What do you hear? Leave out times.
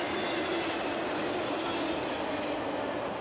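Freight train of enclosed autorack cars rolling past close by.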